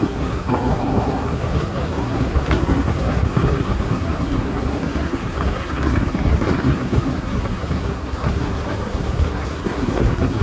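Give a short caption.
Yamaha Crypton S underway at steady cruising speed: its engine runs under a steady rush of wind on the microphone and road noise.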